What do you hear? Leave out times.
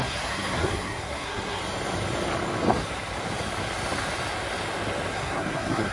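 Low, steady rumble of heavy diesel engines: a four-track tractor under load, towing a loaded sugarbeet truck that cannot get traction on the slippery field, with a semi truck running close by.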